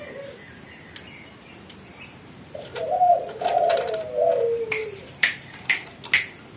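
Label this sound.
dove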